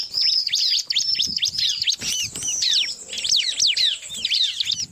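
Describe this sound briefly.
Bar-winged prinia (ciblek) singing a fast, unbroken chatter of rapid high-pitched notes, pausing only briefly now and then.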